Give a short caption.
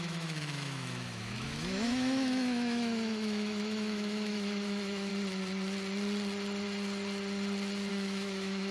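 Electric motors and propellers of the ETFD2 multicopter, heard close up from its onboard camera.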